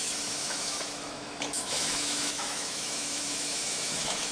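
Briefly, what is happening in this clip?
Ice cream production machinery running: a steady hum with a pulsing low tone, a hiss, and frequent irregular clicks and clatters.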